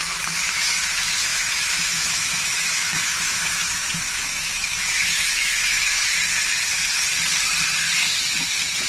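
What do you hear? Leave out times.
Pork slices in miso sauce sizzling in a frying pan: a steady frying hiss as the sauce bubbles around the meat.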